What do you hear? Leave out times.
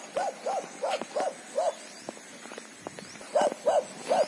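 An animal calling outdoors.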